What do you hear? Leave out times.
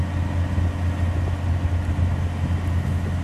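Scania tipper lorry's diesel engine running steadily with a constant low hum while its raised body tips out a load of muck.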